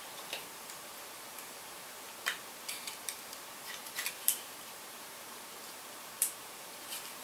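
Small sharp plastic clicks and taps from a model railway locomotive being handled, its body and chassis worked apart and fitted together: a few scattered clicks, the clearest about two, four and six seconds in, over a faint room hiss.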